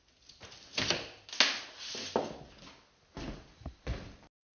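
A drywall utility saw rasping through drywall in a few short strokes, followed by several dull thumps. The sound cuts off abruptly near the end.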